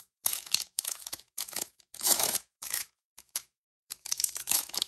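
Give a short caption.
Foil wrapper of a Panini Chronicles football card pack being torn open and crinkled by hand.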